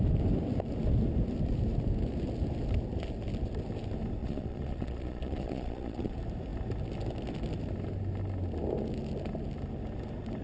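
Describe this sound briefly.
BMW E46 330d Touring driving on a frozen lake.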